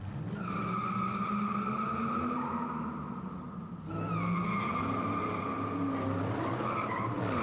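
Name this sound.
tire squeal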